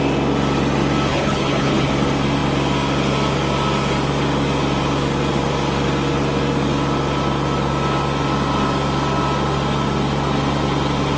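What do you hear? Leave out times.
Kubota B2601 compact tractor's three-cylinder diesel engine running at a steady speed, heard from the driver's seat.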